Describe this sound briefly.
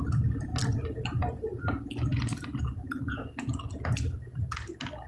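Irregular light clicks of wooden chopsticks tapping and nudging candy-coated peanut M&M's on a plate as they try to grip one.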